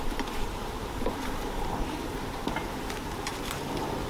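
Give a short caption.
Honeybees buzzing steadily over an open hive box, with a few sharp clicks and knocks as a metal hive tool prises at the wooden frames.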